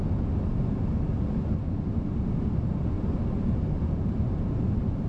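Steady rushing noise on the flight deck of an Airbus A340-600 airliner on final approach: airflow and engines, low and even throughout.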